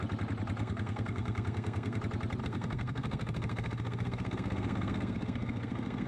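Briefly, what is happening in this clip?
Single-cylinder horizontal diesel engine of a Yanmar walking tractor running under load as it drives cage wheels through a flooded rice paddy, its speed rising and dipping now and then.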